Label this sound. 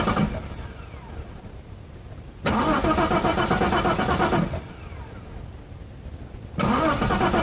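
car engine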